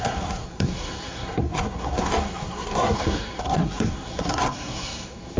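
Nylon ratchet-type fan mounting ties being pushed through an electric cooling fan's plastic frame and an aluminium radiator's fins: faint, irregular rubbing with small clicks.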